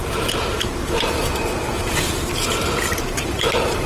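Light clicks and taps of a small screwdriver and plastic parts as the float hinge pin is worked out and the white plastic float is pulled off a Briggs & Stratton black plastic carburetor, with a few sharper clicks close together near the end.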